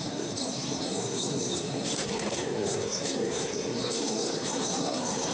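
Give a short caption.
Several small songbirds chirping and singing in quick, high, overlapping calls and trills, over steady low background noise.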